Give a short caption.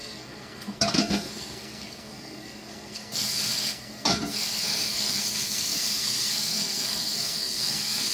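Kitchen tap running water onto a hot metal pot in a stainless-steel sink, sending up steam.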